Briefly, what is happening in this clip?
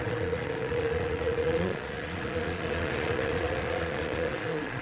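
Polaris Indy XLT three-cylinder two-stroke snowmobile engine running steadily on its choke after years of sitting.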